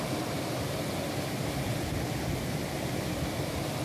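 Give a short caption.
Waterfall on a small creek, water pouring over a stepped rock ledge: a steady, even rush of falling water.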